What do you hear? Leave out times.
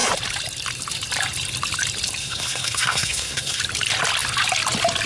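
Water from a tap running steadily into a large metal basin.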